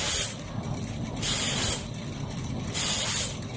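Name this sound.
washing machine jets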